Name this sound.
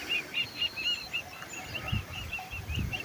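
bird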